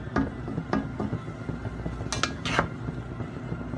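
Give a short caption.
Wooden spatula and metal ladle scraping and clinking against a large wok while noodles are tossed and stirred, with irregular knocks and clinks.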